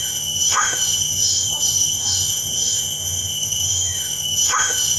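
Two short barking calls from an unseen animal, about four seconds apart, each dropping quickly in pitch, over a steady, pulsing chorus of insects. The listeners wonder whether it is an otter barking.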